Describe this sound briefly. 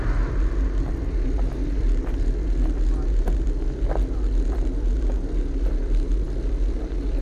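Wind buffeting a bike-mounted camera microphone while riding, a steady rumble.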